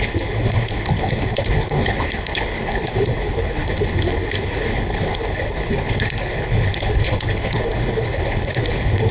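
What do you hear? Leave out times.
Underwater ambience recorded at a shipwreck: a steady scatter of sharp, irregular clicks and crackles over a faint low rumble, with a few louder clicks standing out.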